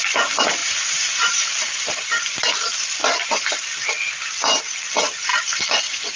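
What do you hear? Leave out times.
Sliced onions and chopped garlic sizzling in hot oil in a heavy kadai on full flame.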